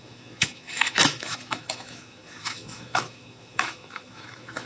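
Paper envelope being handled and opened by hand: scattered crinkles and taps of paper, the sharpest about a second in.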